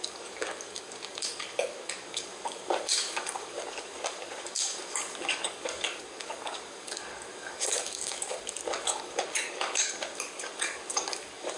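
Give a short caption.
Eating sounds from octopus in sauce: irregular sharp clicks and smacks as the tentacles are handled in a glass bowl of sauce and chewed, over a steady low hiss.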